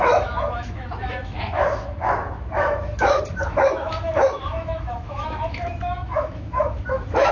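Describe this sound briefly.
A dog vocalizing over and over, a mix of drawn-out pitched whines and short sharp yips.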